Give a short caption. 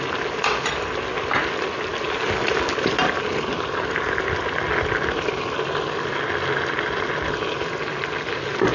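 Spoon stirring a thick chicken and masala curry in an aluminium pressure cooker, clicking and scraping against the pot's metal sides over a steady sizzle of the masala frying as its water cooks off.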